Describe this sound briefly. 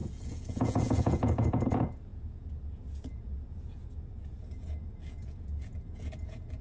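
Crisp, fully dried minced onion bits rattling and clinking into a glass mason jar off a rolled plastic mesh dehydrator sheet.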